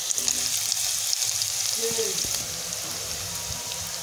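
Sliced onions sizzling in hot oil in a kadai: a steady hiss with many small crackling pops, the onions just added to the oil.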